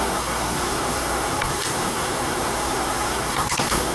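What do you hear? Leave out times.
Buttons on a TI-84 Plus C Silver Edition graphing calculator being pressed: about eight short plastic clicks in three small groups, the last of them a quick run of four. The calculator does not come on, as its battery needs charging.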